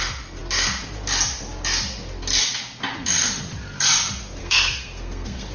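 Ratchet wrench clicking through short back-and-forth strokes, about two a second, as nuts are run down onto the plenum's studs; the strokes stop about four and a half seconds in.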